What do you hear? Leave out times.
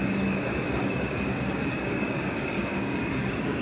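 R142 subway train running out of the station on the far track: a steady rumble of wheels on rail with a low hum.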